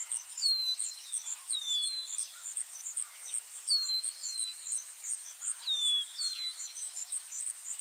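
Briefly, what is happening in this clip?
Ambient forest soundscape: a steady, rapidly pulsing high insect trill.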